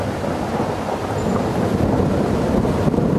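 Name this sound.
thunder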